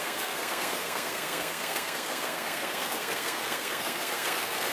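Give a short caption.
Steady rain, an even hiss that does not change.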